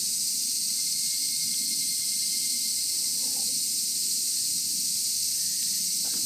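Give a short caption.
Steady, dense high-pitched insect chorus in summer woodland.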